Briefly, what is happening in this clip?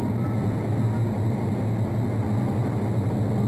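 Santiago Metro AS-14 train running between stations, heard from inside the car: a steady, loud rumble of wheels and motors that swells and eases slightly.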